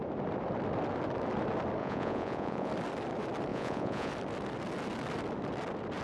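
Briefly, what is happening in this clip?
Steady wind rushing over the microphone, mixed with the road and engine noise of a moving vehicle.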